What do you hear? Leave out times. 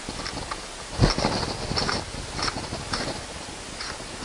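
Screwdriver working a screw in a plastic fishfinder mounting bracket.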